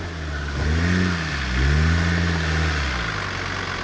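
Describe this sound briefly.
Land Rover Discovery 2's Td5 turbodiesel engine labouring as it pulls the vehicle slowly up a cross-axled climb.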